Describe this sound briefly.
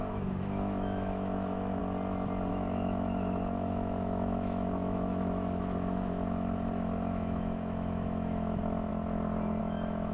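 Yamaha YZF-R125's 125 cc single-cylinder four-stroke engine under way.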